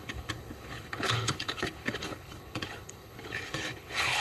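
Hands handling and opening a small cardboard box: scattered taps and clicks of the cardboard, a sharp click about a second in, then a longer scraping rustle near the end as the box's end flap is pulled open.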